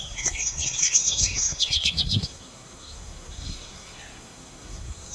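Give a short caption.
Outdoor ambience of small birds chirping and singing.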